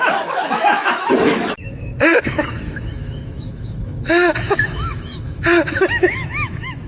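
People laughing: loud laughter and voices at first, then after a cut, short bursts of rising-and-falling laughter about two, four and a half, and six seconds in, over a steady low hum.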